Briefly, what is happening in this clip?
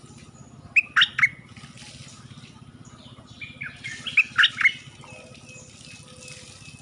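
A bulbul calling with short, loud chirping notes.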